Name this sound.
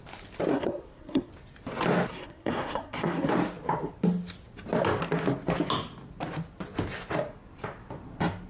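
spice jars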